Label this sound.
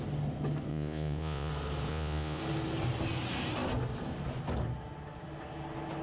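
skid steer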